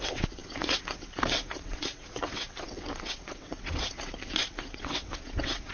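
Close-miked eating sounds: chewing a mouthful of mutton biryani, with many short wet mouth clicks and smacks, and fingers scraping through the rice on the plate.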